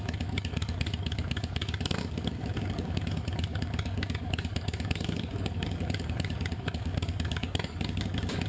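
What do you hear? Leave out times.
Harley-Davidson Sportster 883 Iron's air-cooled V-twin running steadily at idle, heard close to its exhaust with a fast, even pulsing beat.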